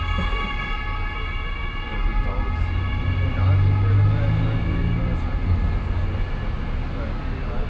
Berlin, Cafe Kotti - Cafe Kotti, balcony
outside on the balcony
Berlin, Deutschland, 9 October 2011